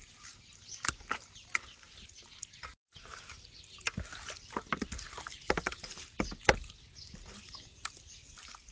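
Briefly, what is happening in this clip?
Hands squishing and slapping raw chicken drumsticks through a wet marinade in a metal bowl.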